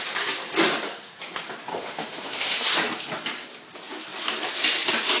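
Gift wrapping paper rustling and tearing as presents are unwrapped, in irregular crinkles and rips, the sharpest about half a second in, around two and a half seconds in and near the end.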